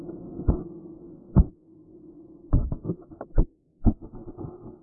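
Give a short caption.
A rifle shot sets off a Tannerite-packed pumpkin.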